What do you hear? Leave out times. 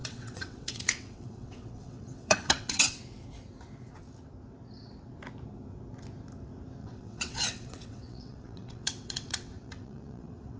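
Small plastic clicks and rustles of a trading card being handled and fitted into a magnetic card holder.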